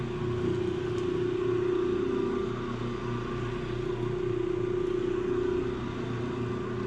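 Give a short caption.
Rotary floor machine running steadily, its pad spinning and scrubbing across carpet.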